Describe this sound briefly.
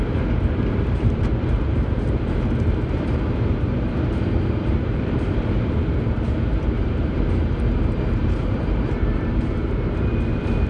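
Car cruising at highway speed, heard from inside the cabin: a steady low rumble of tyre and engine noise.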